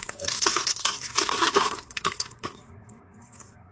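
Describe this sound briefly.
Crisp wrapper of a fried lumpia (spring roll) crackling and crunching as it is broken open by hand.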